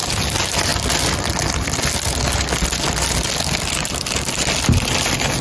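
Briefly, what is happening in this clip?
Thin plastic bag crinkling and rustling as it is worked off a cylindrical HEPA filter.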